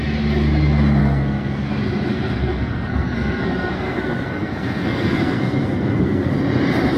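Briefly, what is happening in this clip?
Container wagons of a long freight train rolling past close by: a steady rumble of wheels on rail with a few sharp clicks.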